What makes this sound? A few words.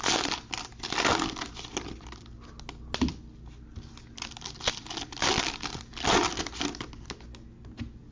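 card pack wrapper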